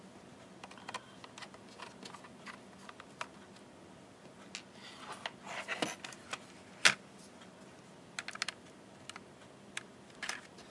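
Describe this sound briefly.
Scattered small metallic clicks and taps of a small screwdriver and screws as the screws are taken out of a slim optical drive and its bracket.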